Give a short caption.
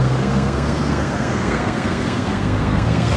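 City street traffic: cars driving past on the road.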